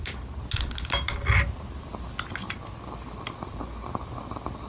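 A handful of sharp clicks and light knocks in the first two seconds as a long-nose lighter is taken away from a small tabletop burner, the loudest a single click just after the start. After that only faint, scattered light ticks.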